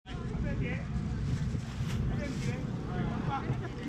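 Busy outdoor street-market din: a heavy, steady low rumble with faint, scattered voices of the crowd over it, starting abruptly a moment in.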